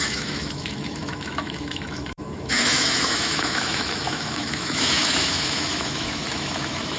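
Whole spices sizzling in hot oil in a large aluminium cooking pot, then about two and a half seconds in sliced onions hit the oil and a loud, steady hissing sizzle takes over.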